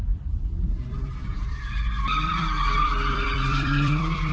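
Car driving, heard from inside the cabin: a steady low road rumble, joined about two seconds in by a high squeal and a rising engine note, as the car comes up to a stop line.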